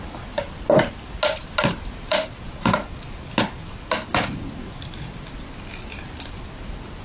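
About eight sharp, light clicks and taps over roughly three and a half seconds, from long metal feeding tweezers and plastic containers being handled.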